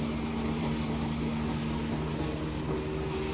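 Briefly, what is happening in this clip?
Engine-driven corn thresher running steadily, a constant engine hum with the clatter and rush of the threshing machinery.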